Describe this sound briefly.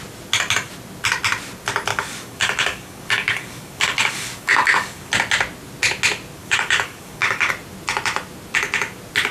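Fjell mechanical keyboard with lubed Holy Panda tactile switches on a brass plate, GMK keycaps and a foam liner, being typed on fast and continuously, with two brief pauses.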